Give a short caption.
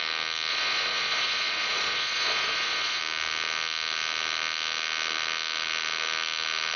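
AC TIG welding arc on quarter-inch aluminum with pure helium shielding, from a Lincoln Aspect 375: a steady electrical buzz made of many evenly spaced tones.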